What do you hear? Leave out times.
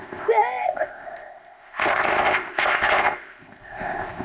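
Airsoft rifle fire.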